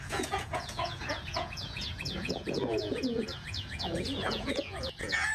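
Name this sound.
chicken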